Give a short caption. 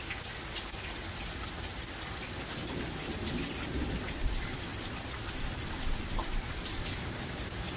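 Heavy rain falling steadily: a dense hiss of drops with scattered individual drop ticks, and a few short low thumps.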